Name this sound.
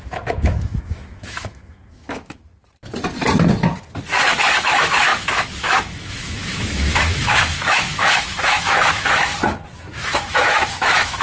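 trowel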